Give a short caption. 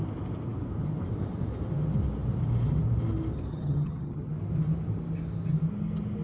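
Car driving at speed on a highway, heard from inside the cabin: a steady low rumble of engine and tyre noise.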